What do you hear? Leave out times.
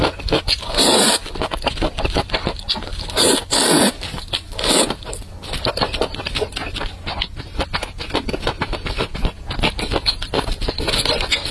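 Close-miked eating of saucy black noodles.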